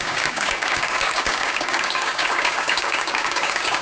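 Audience applauding: many hands clapping together in a dense, even patter.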